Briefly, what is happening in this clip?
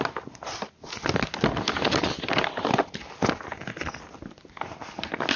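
Glossy magazine pages being handled by hand: crinkling, rustling and flipping in irregular bursts separated by short pauses.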